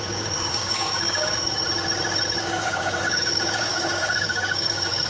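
Lathe turning a mild-steel hex rod, the cutting tool giving a steady high-pitched whine over a low machine hum.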